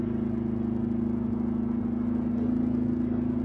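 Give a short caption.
Can-Am Outlander 570 XT ATV's Rotax V-twin engine running under way at a steady speed, loud and close.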